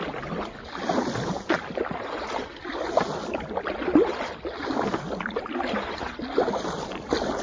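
Paddle strokes from an inflatable kayak on calm water: the blade dips, pulls and splashes about once a second, with water trickling and gurgling after each stroke.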